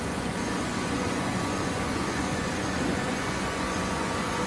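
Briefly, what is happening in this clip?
Horizontal baler machinery running with a steady hum made up of several tones.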